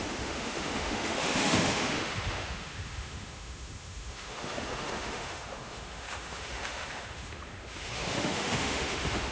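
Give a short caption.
Small waves lapping up onto a sandy beach.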